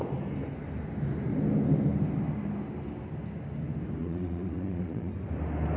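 Twin-engine jet airliner climbing overhead after takeoff: a steady low rumble that swells about one and a half seconds in.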